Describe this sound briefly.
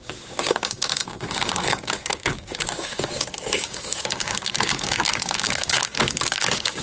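Long fingernails clicking and tapping on a cardboard advent calendar, and a red plastic wrapper crinkling and crackling as it is handled and torn.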